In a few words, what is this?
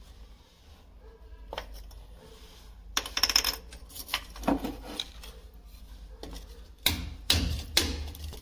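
hammer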